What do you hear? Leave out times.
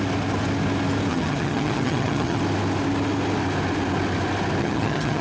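Yanmar YH850 combine harvester's diesel engine running steadily under load, a constant drone, with its cutting and threshing machinery working as it harvests lodged rice in a muddy paddy.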